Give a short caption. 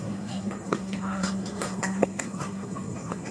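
Close-up chewing of crispy battered fried octopus tentacles: irregular crunches and mouth clicks over a steady low hum.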